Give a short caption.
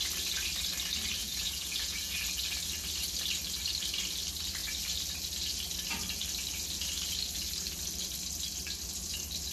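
Dredged porgy fillets frying in shallow hot oil in a skillet: a steady sizzle with fine crackling.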